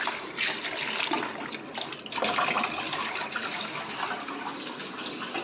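Kitchen tap water running into a bowl of rice, with a hand swishing and splashing the grains in the water to rinse them.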